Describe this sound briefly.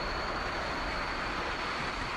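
Twin-engine jet airliner's engines at takeoff thrust during its takeoff roll: a loud, steady rush of jet noise with a high fan whine.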